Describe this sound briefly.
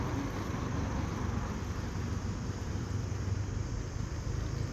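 Motorbike on the move: a steady low rumble of wind buffeting the microphone over the running engine and tyre noise.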